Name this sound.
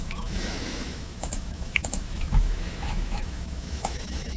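computer mouse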